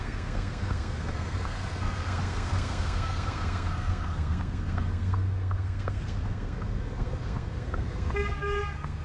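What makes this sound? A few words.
car horn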